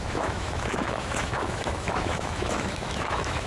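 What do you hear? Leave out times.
Footsteps of hikers walking over rock and dry ground on a trail, short steps landing at a steady walking pace.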